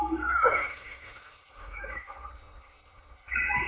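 Shrill, high-pitched chirping and buzzing starts about half a second in and stops a little after three seconds, with short lower chirps scattered through it.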